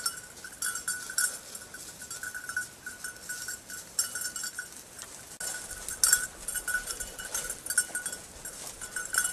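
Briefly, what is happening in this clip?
Bell on a hunting dog's collar jingling in quick, irregular shakes as the dog moves, with only a few short pauses.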